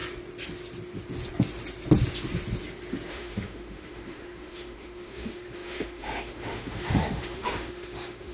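American bulldog–pit bull puppies whimpering and squeaking as they play-wrestle over an adult dog, with a few thumps of bodies and paws on the floor. The loudest thump comes a little over one and a half seconds in and another near the end.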